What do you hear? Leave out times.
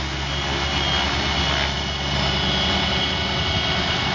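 Walkera V370D05 electric flybarless RC helicopter hovering close by: the steady, slight hum of its 370-size electric motor and spinning rotors, with a faint high whine over it.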